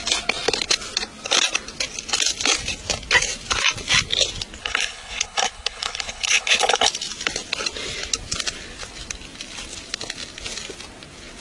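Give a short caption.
Metal pick scraping and prying at crumbly soil and grit around an embedded stone.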